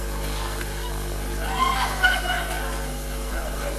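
A brief wavering vocal cry from someone in the crowd about halfway through, over a steady low hum.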